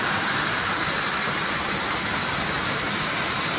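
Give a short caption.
Several Märklin H0 model trains running together on the stamped-metal M-track: a steady rushing hiss of metal wheels on the metal rails, with a faint steady whine from the locomotive motors.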